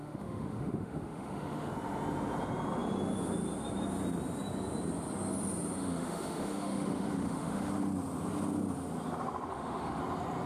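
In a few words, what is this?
freight train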